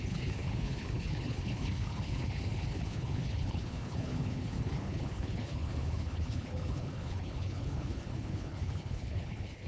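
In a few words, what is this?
vehicle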